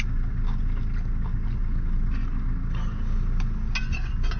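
Steady low rumble of an idling vehicle engine, with a quick cluster of light clicks and scrapes about four seconds in, like a fork against a tin can.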